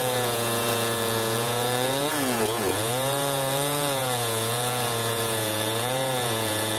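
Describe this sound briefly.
Large two-stroke chainsaw crosscutting a felled teak log at high revs.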